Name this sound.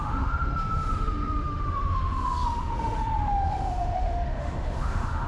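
siren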